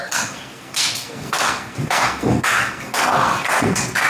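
Sharp hand claps, about one every half second, with two heavier dull thumps in the wrestling ring, the second near the end.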